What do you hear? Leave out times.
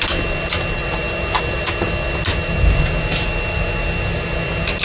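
Scattered light metallic clicks and taps of hand tools against the steel gears and selector parts of a D50B0 engine's gearbox.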